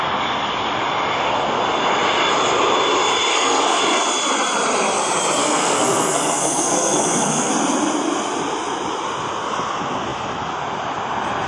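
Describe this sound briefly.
A McDonnell Douglas MD-80 on final approach: its rear-mounted Pratt & Whitney JT8D engines grow loud and pass overhead, and the whine falls in pitch as the jet moves away.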